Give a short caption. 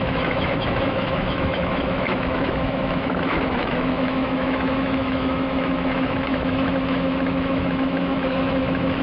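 Electric scooter running steadily, its motor giving a steady hum while the wheels rattle and tick over wooden boardwalk planks.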